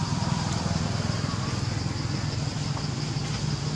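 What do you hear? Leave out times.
Motor vehicles passing nearby.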